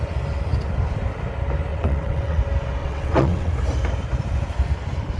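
Kobelco SK200 hydraulic excavator's diesel engine running with a steady low rumble while the boom lifts and lowers a loaded bucket. One short, sharp sound stands out about three and a half seconds in.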